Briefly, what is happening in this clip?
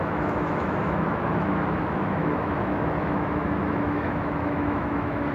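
Steady rushing outdoor noise with a low, steady hum running through it.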